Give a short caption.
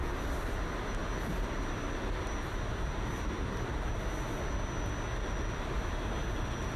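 Steady rumble of an R46 subway car running along the track, heard from inside the car, with a faint high steady whine on top.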